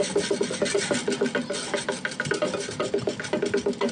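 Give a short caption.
Dry split dal grains scraping and rattling as a spatula stirs them around a nonstick frying pan while they dry-roast.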